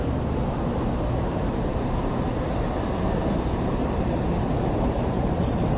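Hong Kong Light Rail train running past, a steady low rumble with a brief high hiss near the end.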